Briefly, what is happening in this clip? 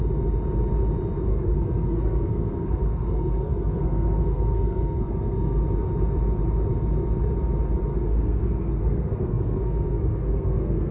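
Steady cabin noise of an Airbus A220-300 climbing after takeoff: the drone of its Pratt & Whitney PW1500G geared turbofan engines and rushing airflow, heard from inside the cabin.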